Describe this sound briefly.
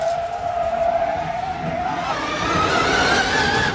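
Electric drive motor of a 2022 hybrid rally car whining as it runs under electric power, over tyre and road noise.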